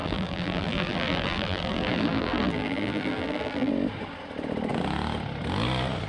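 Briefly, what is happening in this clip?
Enduro dirt-bike engine revving up and down as it is ridden along a rough forest trail.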